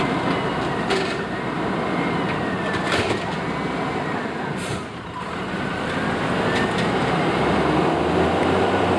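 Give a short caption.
Automated side-loader garbage truck creeping along a row of carts.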